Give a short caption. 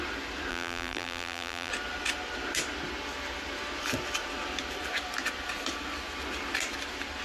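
Scattered small plastic clicks and taps at irregular intervals as a plastic phone clamp is handled and fitted onto a flexible tripod's ball head.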